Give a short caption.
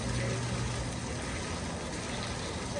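Fountain jets splashing steadily into the basin, with a low hum underneath.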